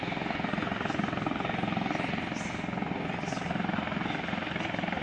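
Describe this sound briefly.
Eurocopter Tiger attack helicopter's twin turboshaft engines and rotors running, a steady, loud helicopter noise with no letup.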